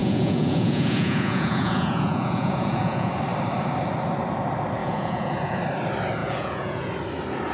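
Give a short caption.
A 120 mm JETFAN-120 PRO electric ducted fan, driven by a HET 800-73 motor, running at high power through a model jet's takeoff and climb-out: a loud rush of air with a high, steady fan whine. The sound fades gradually as the jet climbs away, and it sweeps and wavers as it goes.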